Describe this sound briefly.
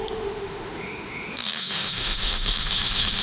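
Fly reel's click-pawl drag ratcheting in several long bursts of rapid clicking as line runs on or off the spool while a hooked fish is played.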